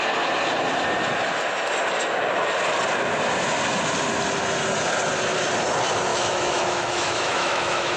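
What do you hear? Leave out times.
Four-engined Airbus A340 airliner's jet engines on final approach, a steady rushing noise with a high whine and a lower hum that slowly falls in pitch.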